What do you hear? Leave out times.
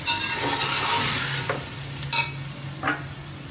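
Chickpeas and onions sizzling in hot oil in a metal pot while a metal spatula stirs them, scraping and clicking against the pot now and then.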